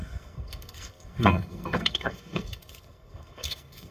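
New Bosch brake pad's steel backing plate clicking and scraping against the Lotus Elise front brake caliper and disc as it is forced into place, with one louder burst about one and a half seconds in. The pad will not go in: it is too thick for the gap left by the fully compressed caliper pistons.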